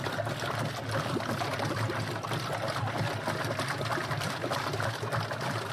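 A wooden paddle stirs and scrapes thickening sheer yakh (Afghan ice cream) mixture around a metal pot, sloshing and scraping continuously, over a steady low hum.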